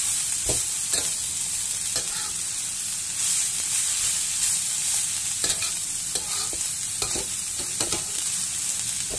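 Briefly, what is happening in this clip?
Shredded carrots and sliced green beans sizzling in oil in a wok while being sautéed until half cooked, stirred with a spatula that scrapes and clicks against the pan at irregular intervals.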